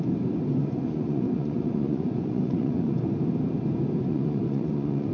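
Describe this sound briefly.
Steady jet airliner cabin noise on descent: engine and airflow noise heard from inside the cabin, mostly low and even, with a faint steady hum above it.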